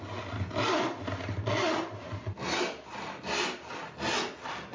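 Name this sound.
handsaw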